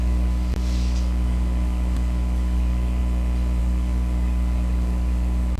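Steady low electrical hum, mains-type, with a faint brief hiss about half a second in.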